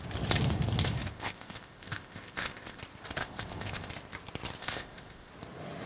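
Foil trading-card pack wrapper being torn open and crinkled by hand: a dense run of crackling tears lasting about five seconds, then dying away.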